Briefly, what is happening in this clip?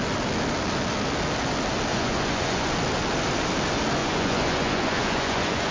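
Starship prototype's Raptor rocket engines firing for the flip and landing burn.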